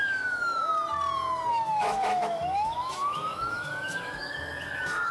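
Fire truck siren wailing, its pitch sliding slowly up and down twice.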